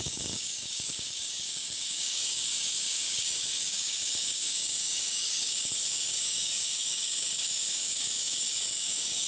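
Pressure cooker's whistle weight venting steam with a steady, high hiss: the cooker is up to pressure and blowing one of the whistles by which the curry's cooking is counted.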